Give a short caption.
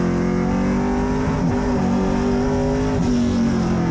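Race car engine heard from inside the cockpit while lapping an oval track.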